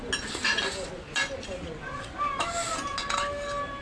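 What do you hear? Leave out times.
A rooster crowing.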